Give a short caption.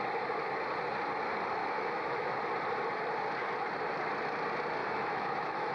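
Diesel locomotive engine running steadily under load as the locomotive moves slowly past, its power notched up enough to throw out thick black exhaust smoke.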